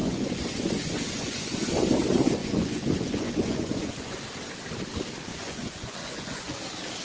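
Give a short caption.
Steady rushing hiss of wind on the microphone.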